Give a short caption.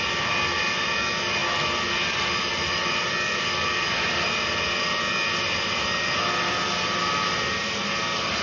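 DIY 4-axis CNC milling machine cutting a metal part under flood coolant: a steady spindle and cutter whine with several held tones over the hiss of spraying coolant.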